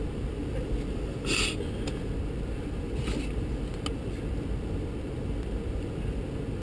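Steady low rumble inside the cab of a stopped 4x4. A short hissing rustle comes about one and a half seconds in, a fainter one a couple of seconds later, then a faint click.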